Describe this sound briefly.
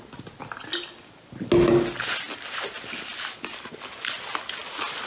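A Jack in the Box fried hard-shell taco being speed-eaten.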